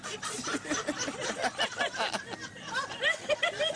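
Several people laughing together: overlapping giggles and chuckles in quick repeated 'ha-ha' pulses, mixed with a murmur of voices.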